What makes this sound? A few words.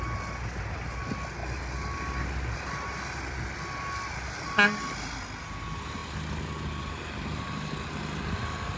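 backup alarm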